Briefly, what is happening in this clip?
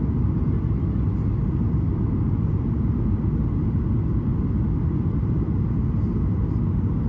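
Steady roar of a Boeing 737-800's CFM56-7B engines and rushing air, heard inside the cabin during the descent on final approach. A faint steady high tone sits over the low rumble.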